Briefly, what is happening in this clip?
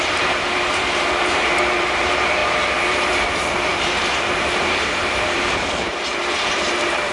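Freight train of hopper wagons rolling past on the rails.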